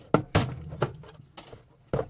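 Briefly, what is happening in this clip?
Hammer knocking on the housing of a scrap appliance being broken apart: a quick, irregular series of sharp knocks.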